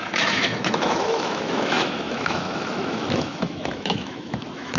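Inline skate wheels rolling on a concrete skatepark surface, with scattered sharp clacks and knocks of the skates striking the ledge and ramp, the first about half a second in.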